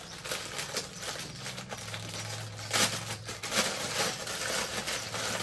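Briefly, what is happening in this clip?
Clear plastic packaging bag crinkling and rustling in irregular crackles as a folded saree is worked out of it.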